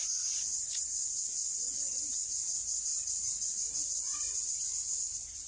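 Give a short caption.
A steady insect chorus, high-pitched and rapidly pulsing, is the loudest thing throughout. Faint clicks and knocks of firewood sticks being handled sound beneath it.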